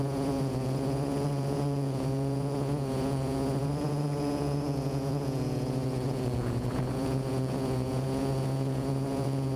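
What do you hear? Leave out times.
Parrot AR.Drone quadcopter's electric motors and propellers buzzing steadily while it hovers, heard close up from on board.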